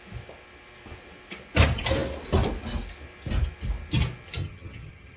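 Mostly quiet, with a cluster of faint knocks, clunks and scraping handling noises starting about one and a half seconds in, the loudest at the start of the cluster.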